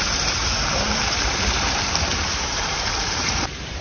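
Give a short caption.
Small cascade spilling into a stone-edged pond: a steady rush of falling water.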